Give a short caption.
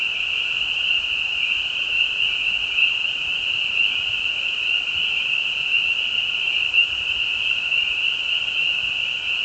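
A chorus of many frogs calling at once, a dense, unbroken, high-pitched mass of calls, with a fainter, lower layer of calls beneath it.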